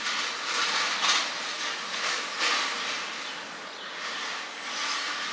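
A pump spray bottle spritzed at the face in a few hissing bursts in the first half, over a steady hiss.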